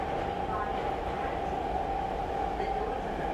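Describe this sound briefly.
Tokyo Metro 7000 series electric train with Hitachi IGBT-VVVF control running at speed, heard inside the carriage: a steady rumble of wheels on rail under a steady whine from the drive.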